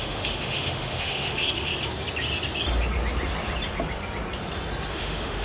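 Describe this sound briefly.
Outdoor ambience of insects and birds chirping steadily.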